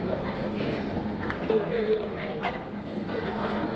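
Indistinct chatter of several people talking at once, with no single voice standing out, plus a few brief clicks.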